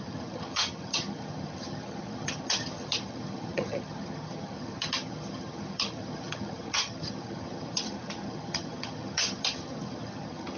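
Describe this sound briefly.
Impact sockets being pushed onto and pulled off the hog-ring friction anvil of a DeWalt DCF899 impact wrench: more than twenty sharp metal clicks at irregular intervals, over a steady low room hum.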